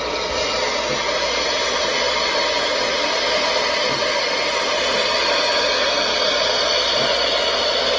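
KM1 gauge 1 model of a DB class 01.10 steam locomotive giving off a steady hissing, whooshing noise while it pours smoke, with no clear chuff beat.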